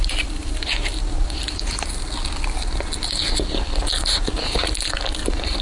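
Close-miked eating sounds: a metal spoon cutting and scooping soft mousse cake on a plastic tray, then mouth sounds of biting and chewing, heard as a run of small irregular clicks and taps.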